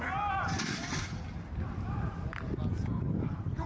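Unintelligible shouts and yells of football players and coaches at practice, loudest in the first second, over a steady low rumble, with one sharp knock about two and a half seconds in.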